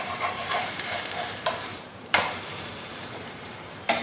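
Thin batter crepe (soru chakli) sizzling in an oiled nonstick frying pan just after being flipped. It crackles more busily for the first couple of seconds, then settles. There are two sharp clicks of the metal spatula against the pan, about two seconds in and near the end.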